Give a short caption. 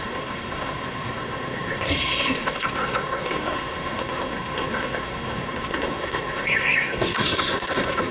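Hens giving faint, scattered short chirps and peeps, with a few sharp taps and clicks.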